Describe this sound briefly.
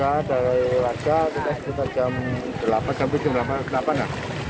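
A man speaking in short phrases, with wind rumbling on the microphone.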